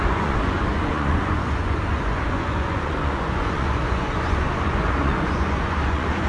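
Steady low rumble and hiss of outdoor noise, even throughout, with no distinct bangs or events.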